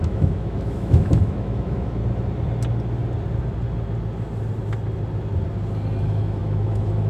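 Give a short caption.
Car cabin noise while driving: a steady low engine hum over tyre and road noise.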